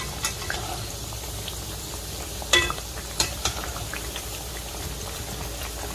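Chana dal cutlets deep-frying in a kadai of medium-hot oil: steady sizzling and bubbling with scattered pops. A metal slotted spatula clinks against the pan a few times, loudest with a short ring about two and a half seconds in.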